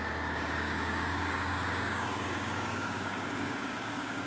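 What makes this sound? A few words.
truck engine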